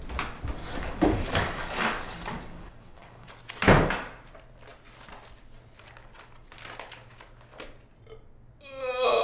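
A door thunks at the start and a louder thump comes about three and a half seconds in, with paper rustling as loose pages are handled and turned. A hummed tune begins near the end.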